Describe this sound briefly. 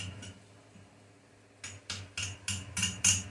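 Hammer striking welded steel angle iron clamped in a bench vise. The blows give irregular metallic clanks.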